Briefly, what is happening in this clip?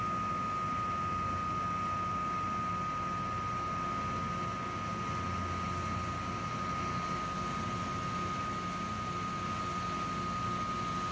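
Erema RM160E plastic recycling extruder line with cutter compactor running: a steady, loud machine drone with a high steady whine over it and a low hum that swells and fades unevenly.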